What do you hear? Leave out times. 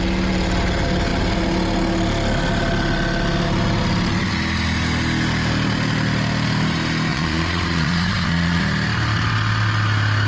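Cordless reciprocating saw running without a break, its blade cutting through the nails that hold a cabin door shut.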